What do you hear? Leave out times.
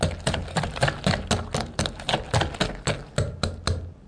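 Wire balloon whisk beating softened butter and egg in a glass mixing bowl.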